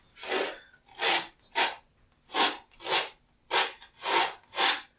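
A man laughing under his breath in about eight short, breathy bursts, roughly half a second apart.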